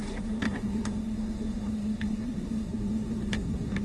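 Steady low hum inside a parked vehicle's cabin, with a few faint ticks scattered through it.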